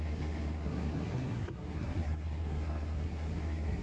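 Heavily loaded heavy truck's diesel engine droning steadily, with road and wind noise, heard from inside the cab.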